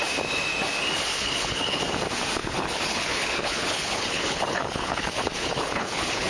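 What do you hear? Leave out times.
R160A subway train pulling out of the station and passing along the platform: a steady rumble of steel wheels on rail with clacks over the rail joints.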